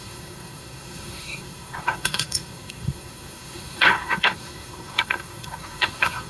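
Light clicks and small taps from hands handling wired earphones and their cable among small glass bottles, in short clusters, the loudest about four seconds in.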